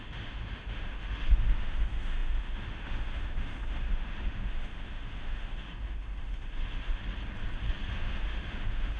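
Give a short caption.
Wind rushing over a helmet-mounted action camera's microphone on a mountain bike descending a dirt singletrack, with the tyres rolling over the trail.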